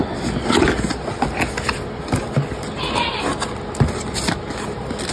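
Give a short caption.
Hands handling and opening a cardboard box: a series of sharp knocks and taps of cardboard.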